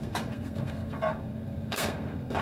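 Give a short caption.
Screwdriver and fingers working at the screw and plastic end cap of a Kenmore 80 Series top-loading washer's control console: a series of irregular sharp clicks and knocks.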